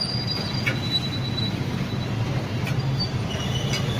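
Steady outdoor street noise: a low engine-like hum with thin high squealing tones over it that fade and come back near the end, and a few faint clicks.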